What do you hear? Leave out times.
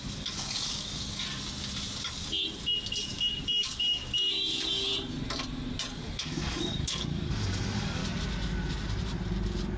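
Frying hiss from a hot flat steel griddle with a bun toasting on it, over steady traffic noise, with occasional sharp clicks of a metal knife and spatula on the steel.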